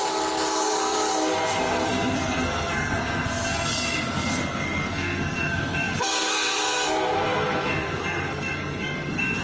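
Union Pacific diesel locomotives passing, their multi-chime air horn sounding a chord that stops about one and a half seconds in, then a short second blast about halfway through. The rumble and wheel noise of the moving train run under it.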